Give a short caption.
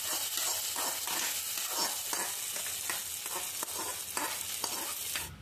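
Hot oil tempering of mustard seeds, dried red chillies, curry leaves and shallots poured into a buttermilk-based mango curry, sizzling loudly with a quick run of crackles.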